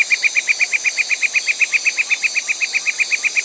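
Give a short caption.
Forest soundscape: a steady high insect hum.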